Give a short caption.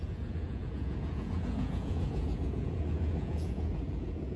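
Freight train of autorack cars rolling past close by.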